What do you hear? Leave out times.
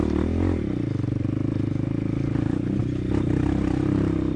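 Motorcycle engine running steadily while under way, with clattering.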